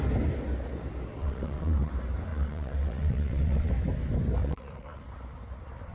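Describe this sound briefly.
Articulated tanker truck driving past on the highway, a heavy low rumble of engine and tyres mixed with wind buffeting the microphone.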